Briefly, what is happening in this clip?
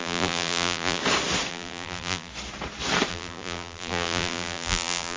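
Crinkly rustling of a Tyvek protective suit being handled, in short irregular rustles.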